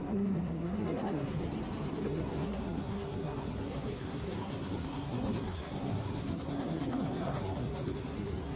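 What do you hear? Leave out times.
A crayon rubbing back and forth on paper in steady colouring strokes, a continuous scratchy rubbing.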